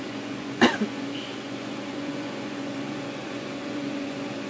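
A steady machine hum, like an appliance or fan running, with one sharp click a little under a second in.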